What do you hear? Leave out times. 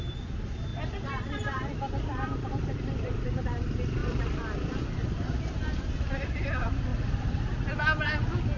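Busy street-market ambience: scattered voices and chatter over a steady low vehicle engine rumble.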